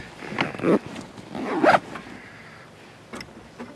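Two short swishes of fabric and handling noise close to the microphone, about a second apart, then a couple of faint clicks near the end.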